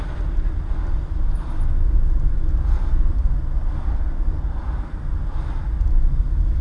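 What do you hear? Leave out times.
Car driving, heard from inside the cabin: a steady low engine and road rumble that grows louder as the car gathers speed.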